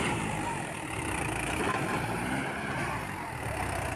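Swaraj 843 XM tractor's three-cylinder diesel engine running as it pulls a trolley through loose sand, briefly louder at the start and again about one and a half seconds in.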